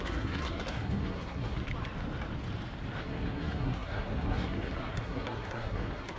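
Wind buffeting the microphone, a steady low rumble with scattered small clicks and rattles over it.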